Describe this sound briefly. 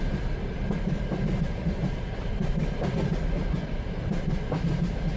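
Continuous low rumble thick with rapid, irregular rattling, like a rail carriage in motion, with a faint steady high tone above it.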